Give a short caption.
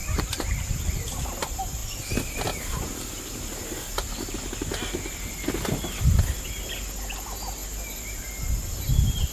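A vehicle engine runs loudly.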